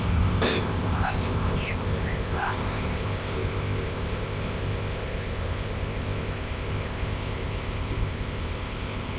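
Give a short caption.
Steady low mechanical hum and rumble, with faint indistinct voices over it.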